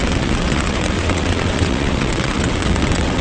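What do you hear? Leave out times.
Steady rain falling, mixed with the flow of the stream's water, as one continuous even noise.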